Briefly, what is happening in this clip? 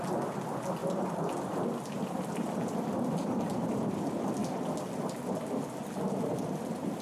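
Steady rain fading in.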